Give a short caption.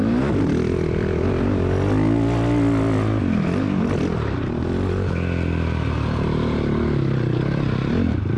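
Cannondale quad's single-cylinder four-stroke engine under way, revving up and easing off again and again as the throttle is worked.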